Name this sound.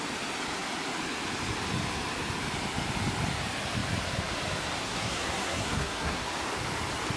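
waterfall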